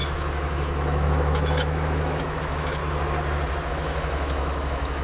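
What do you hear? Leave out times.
Steel tent pegs clinking against each other and a metal toolbox.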